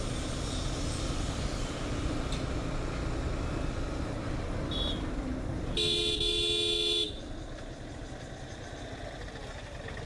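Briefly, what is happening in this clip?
Steady engine and road noise of a motorcycle ride.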